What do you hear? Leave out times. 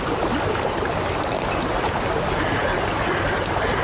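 Steady rush of a shallow river, with a few faint short tearing sounds from a bald eagle ripping at a salmon carcass with its beak.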